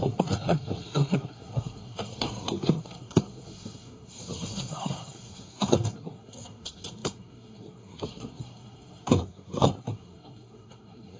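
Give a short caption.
Irregular thumps, knocks and rustling of bags being lifted and pushed into the overhead luggage racks of a train carriage.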